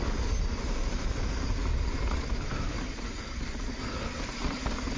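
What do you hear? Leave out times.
Mountain bike ridden fast down a dirt jump trail: steady wind rush with a deep rumble on the GoPro's microphone, tyres on dirt, and frequent knocks and rattles from the bike over the bumps.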